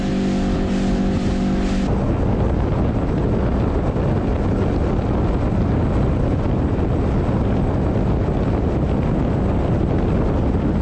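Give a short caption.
Outboard motor on a bass boat running steadily at speed, a level drone mixed with wind and rushing water.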